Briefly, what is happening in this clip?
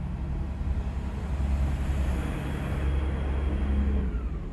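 Class 166 Turbo diesel multiple unit pulling away and passing close by, its underfloor diesel engines running under power.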